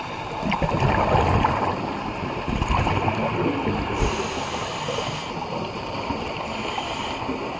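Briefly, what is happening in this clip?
Scuba regulator breathing underwater, heard through the camera housing.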